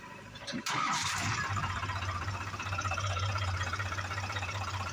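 New Holland tractor's diesel engine running with a steady drone, heard from the driver's seat. About a second in there is a brief loud rush of noise before the engine sound settles.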